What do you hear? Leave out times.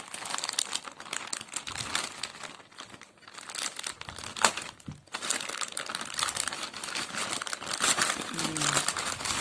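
Plastic courier mailer bag crinkling and rustling as it is cut open with scissors and pulled apart by hand.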